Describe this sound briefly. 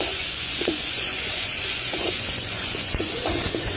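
Vegetables sizzling in a hot black iron wok, with a metal spatula stirring and scraping them against the pan in repeated short strokes.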